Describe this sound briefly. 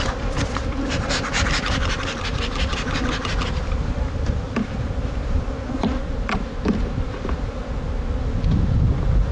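Honeybees buzzing steadily around an opened hive.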